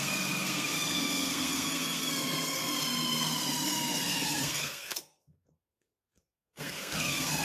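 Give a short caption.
Cordless drill boring into wood through a drilling jig.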